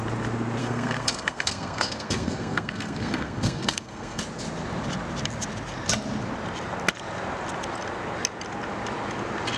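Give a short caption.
Stunt scooter wheels rolling over concrete skatepark ramps, with many sharp clacks and knocks of the wheels and deck landing and striking the surface.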